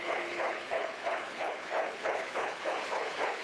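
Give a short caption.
Lionel O-gauge Norfolk & Western J-class 4-8-4 model steam locomotive running, its sound system giving a fast, regular steam chuff over the clatter of the model train's wheels on the three-rail track.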